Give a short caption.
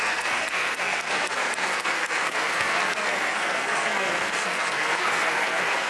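Concert-hall audience applauding.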